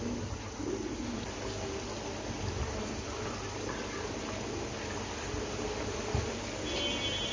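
Chicken pieces deep-frying in hot oil on low heat, a steady bubbling sizzle, with more pieces added to the pan. A brief high-pitched tone sounds about seven seconds in.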